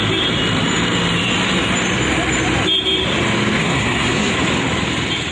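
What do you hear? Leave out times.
Busy street traffic: vehicles running past steadily.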